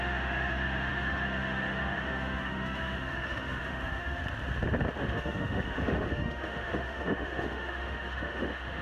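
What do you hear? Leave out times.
Allis-Chalmers 6080 tractor's diesel engine running steadily under load while pulling a moldboard plow.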